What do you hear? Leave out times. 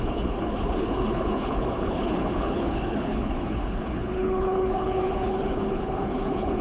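Steady airport engine noise.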